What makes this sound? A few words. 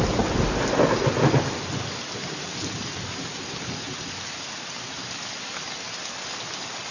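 rumble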